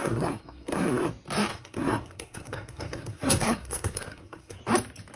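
Zipper of a TRAVELEX 290 hard-shell suitcase being pulled around the case in several short runs, closing it.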